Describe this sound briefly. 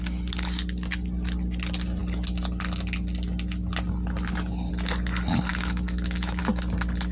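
Foil Pokémon booster-pack wrapper crinkling and crackling in irregular bursts as fingers pick at its back seam, trying to peel it open rather than tear it. A steady low hum runs underneath.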